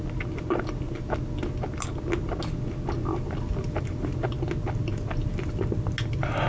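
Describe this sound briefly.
Close-miked biting and chewing of a chocolate-coated Magnum ice cream bar, its chocolate shell crackling and crunching in many small sharp snaps, with three louder bursts of crunching spread through.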